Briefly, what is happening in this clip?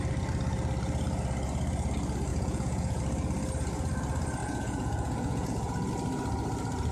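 Ursus C-330M tractor's two-cylinder air-cooled diesel running steadily at full throttle, labouring under load on a steep uphill climb.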